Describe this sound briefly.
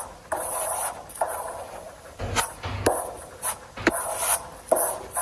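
Sanding block rubbed by hand over body filler on a truck's fiberglass fender.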